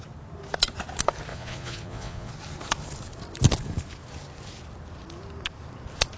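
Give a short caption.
Scattered small clicks and rustles as a bicycle helmet is handled, put on and its chin strap fastened.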